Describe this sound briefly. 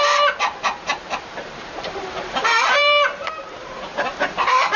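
Chickens calling.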